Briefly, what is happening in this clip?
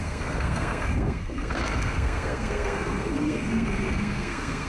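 Mountain bike rolling over a rough dirt trail: tyre noise and the bike rattling over bumps, with wind buffeting the camera microphone.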